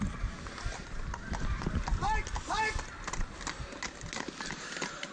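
Horse's hooves clopping on a tarmac lane, a string of irregular knocks, with two short rising cries about two to three seconds in.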